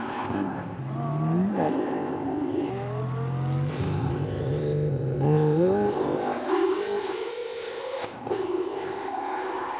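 Supercar engines accelerating hard away: an Audi R8's V10 revs climbing and falling back at upshifts, then a Ferrari 360 Spider's V8 revving up through the gears in the second half, with a sharp gear-change dip about seven and a half seconds in.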